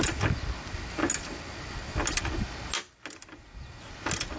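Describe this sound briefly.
Socket ratchet on a long extension clicking rapidly and steadily as it backs out a 10 mm headlight mounting bolt.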